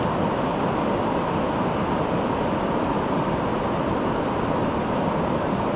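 Steady rush of river water running through rocky shoals, an even, unbroken noise that does not change in level.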